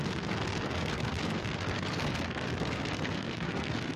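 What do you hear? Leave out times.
Wind buffeting the microphone over the steady rumble of a passenger train running at speed.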